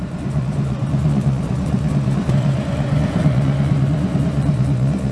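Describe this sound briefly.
2011 Harley-Davidson Road King's V-twin engine idling steadily with the booster tuning unit fitted. Its exhaust thump is clearly heard.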